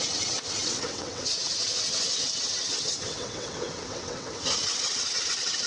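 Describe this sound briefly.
A pair of racing bulls galloping round a circular track, towing a long wooden beam on a wheeled iron frame.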